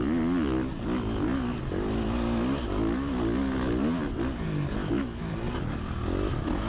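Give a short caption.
KTM 450 SX-F motocross bike's single-cylinder four-stroke engine under way across sand whoops, heard up close from the bike. Its revs rise and fall over and over as it works through the holes.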